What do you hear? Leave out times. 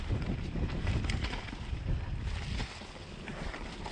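Mountain bike descending a rough dirt trail at speed: wind rushing over the microphone, tyres rumbling on the dirt, and frequent rattling knocks from the bike over bumps.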